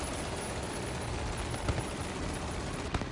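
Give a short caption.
Fireworks bursting overhead: a dense, rapid crackle of reports, like a machine-gun barrage, with occasional booms.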